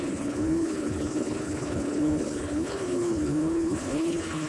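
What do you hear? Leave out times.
Small trail motorcycle engine running close to the microphone as the bike is ridden.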